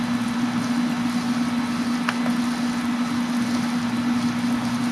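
Steady electrical hum from an HHO electrolysis cell driven by a pulse-width-modulation controller, the PWM switching frequency audible in the cell, over a hiss of gas bubbling. A single light click about two seconds in, from the controller's push-button.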